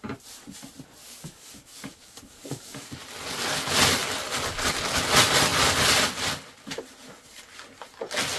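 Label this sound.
handling noise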